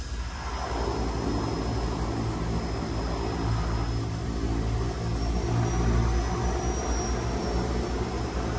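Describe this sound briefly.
The twin Pratt & Whitney Canada PT6A turboprop engines of a DHC-6-300 Twin Otter seaplane running, heard from inside the cockpit: a steady drone under a high turbine whine that rises and falls in pitch.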